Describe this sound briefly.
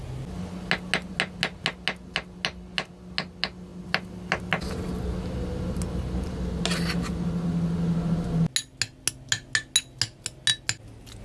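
A metal spoon clinking and scraping against a glass bowl while mashing avocado.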